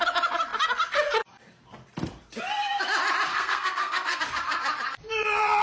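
A person laughing hard in quick, breathy pulses, stopping short; after a brief gap, more laughter. Near the end a long, steady high-pitched note sets in.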